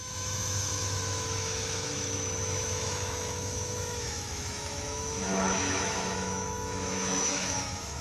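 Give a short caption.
Blade 500 electric RC helicopter flying aerobatics overhead: a steady high motor and rotor whine.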